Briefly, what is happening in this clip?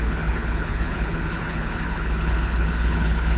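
Steady low engine drone, heard from inside a parked tool truck, with a few faint clicks.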